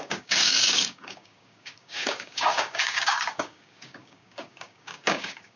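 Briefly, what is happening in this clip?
Plastic cover parts of a wall-mounted air conditioner's indoor unit being unclipped and pulled free by hand: a run of sharp clicks and knocks.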